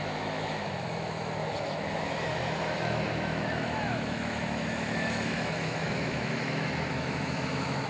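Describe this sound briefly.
Several youth ATV engines running as the quads circle a dirt oval, their notes rising and falling as they go round.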